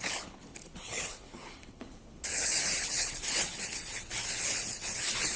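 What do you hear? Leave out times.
A plastic bag crinkles and rustles as it is handled and torn open, after a few light clicks of bamboo satay skewers on a plate.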